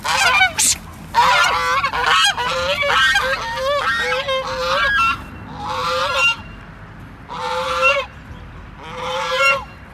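Domestic geese honking: a fast jumble of overlapping honks in the first half, then single honks about every one and a half seconds.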